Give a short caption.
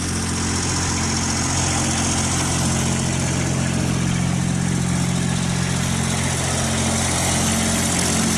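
Towable light tower's diesel engine running steadily.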